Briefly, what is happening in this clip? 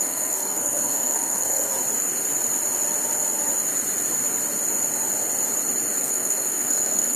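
Crickets trilling in a steady, high, continuous chorus, with faint distant howler monkey calls wavering underneath at times.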